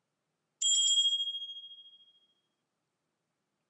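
A single high, bell-like ding from a Home Assistant Voice Preview Edition speaker, about a second in, ringing out and fading over about a second and a half. It is the pre-announcement chime the voice assistant plays before it speaks an announcement.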